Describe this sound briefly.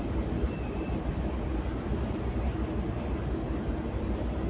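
Steady low rumble with a constant mid-pitched hum running unchanged: ship's machinery and wind heard on board a general cargo ship in heavy seas.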